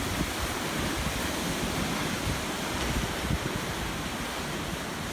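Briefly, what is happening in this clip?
Atlantic Ocean surf washing and breaking against black lava rocks, a steady rushing, with wind buffeting the microphone in low rumbles.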